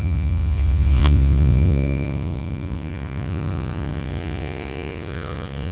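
A vehicle engine speeding up, its pitch rising over the first two seconds, then running on steadily and quieter, with a single sharp click about a second in.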